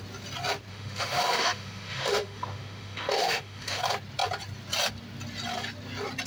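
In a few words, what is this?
spatula scraping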